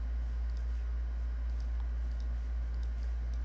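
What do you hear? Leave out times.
A few faint computer mouse clicks over a steady low electrical hum.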